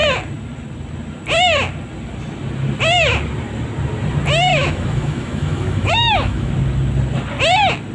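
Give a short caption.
Very young orphaned kitten crying.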